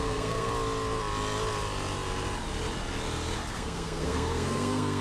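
Honda Transalp XL750's parallel-twin engine running under load on a sand track: the note holds steady, wavers and breaks up through the middle, then climbs in pitch near the end as the revs rise.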